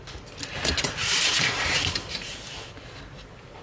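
A large sheet of scrapbooking paper rustling and sliding across a cutting mat as it is moved and turned, loudest a little after the first second. A few light clicks come before it and a sharp tap comes about two seconds in.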